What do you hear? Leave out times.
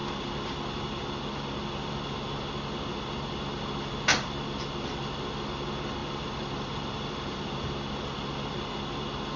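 A steady hum made of several even tones over a noisy haze.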